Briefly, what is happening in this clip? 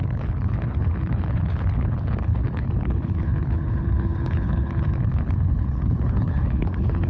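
Wind buffeting the microphone on a moving motor two-wheeler, over a steady low road and engine rumble.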